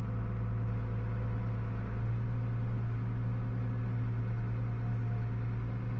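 Tractor engine running at a steady speed while driving and towing a loaded manure spreader, heard from inside the cab as a steady low drone.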